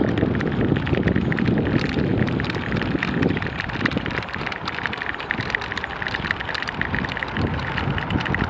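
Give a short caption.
Motorcycle ridden slowly over cobblestone streets.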